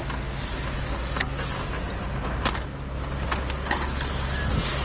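A vehicle engine running steadily, with a few short sharp clicks or knocks scattered through it; the loudest comes about two and a half seconds in.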